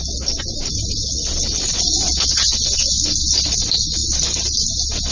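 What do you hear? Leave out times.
Rice-flour-coated fish frying in hot oil in a pan: a steady sizzle with faint crackles.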